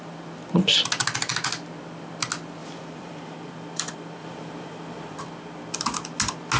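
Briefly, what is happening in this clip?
Typing on a computer keyboard.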